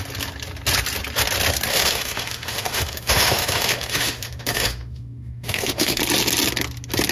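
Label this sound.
plastic bag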